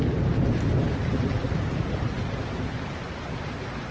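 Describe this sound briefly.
Steady rain falling on shrub leaves and a wet paved yard, a dense even hiss of drops.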